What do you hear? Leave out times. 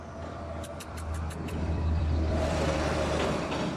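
A car passing by.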